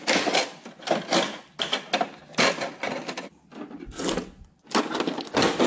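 Handling noise from a Canon Pixma E3370 printer's plastic body: a string of sharp clicks, knocks and rustles as the front output tray is opened and the packing tape and inner tray are handled. There is a short lull a little before the middle.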